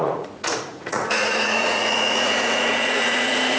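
Electric hand mixer switched on about a second in, after a few handling knocks; its motor then runs steadily at one speed with a constant whine.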